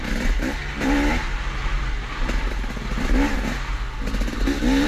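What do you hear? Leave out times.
KTM off-road motorcycle engine revving up and down over and over as the throttle is worked through tight woods, heard from on the bike, with knocks and clatter from the rough ground.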